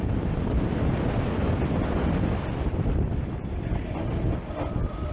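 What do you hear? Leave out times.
Go-kart engine running at speed, heard from the driver's seat with heavy wind rush and tyre rumble over it.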